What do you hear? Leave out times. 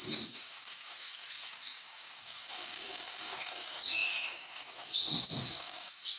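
Songbirds chirping and singing in a run of short whistled phrases and quick trills, coming and going throughout.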